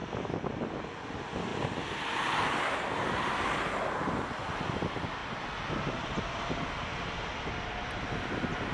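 Boeing 777 jet engines running as the airliner taxis, a continuous rumble and hiss. The whine and hiss swell louder about two to four seconds in, then ease back.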